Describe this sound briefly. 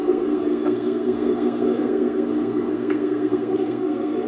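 Steady low hum of a sewing machine's electric motor running while the needle stays still, with no stitching.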